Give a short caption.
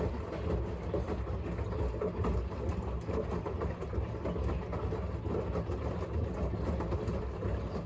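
LG 7 kg front-loading washing machine's drum turning during a rinse: wet laundry tumbling and water sloshing over the motor's low rumble, with irregular soft knocks.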